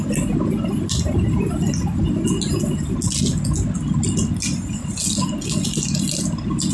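Two boys chewing with their mouths full: wet, squishing mouth sounds close to the microphone, with scattered small clicks and a rustle of a plastic snack wrapper near the end.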